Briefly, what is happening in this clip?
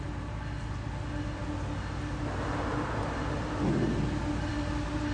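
CSX freight diesel locomotives sounding their horn.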